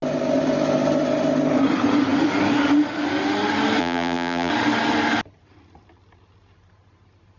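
Countertop blender motor running, blending bananas and powder into a smoothie, then switched off suddenly about five seconds in.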